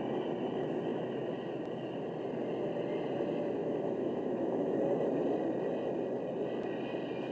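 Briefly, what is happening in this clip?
Grumman F-14A's twin TF30 turbofan jet engines during a landing and rollout.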